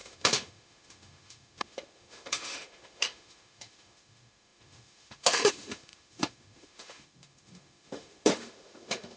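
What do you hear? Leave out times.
Metal cookware being handled: a stainless steel mess tin and its wire handle clinking and knocking on a wood stove, about a dozen separate sharp clacks spread out with soft rustling in between.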